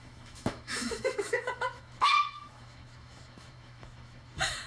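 A dog vocalising, with softer sounds leading up to one loud, sharp bark about two seconds in. A steady low hum runs underneath.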